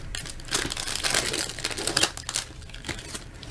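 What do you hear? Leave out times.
Foil wrapper of a 2021 Topps Series 1 jumbo baseball card pack being torn open and crinkled by gloved hands.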